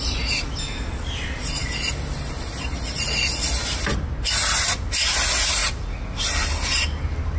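Aerosol throttle body and mass airflow cleaner sprayed onto an engine sensor in short hissing bursts. The first sprays are faint, then three louder bursts follow in the second half.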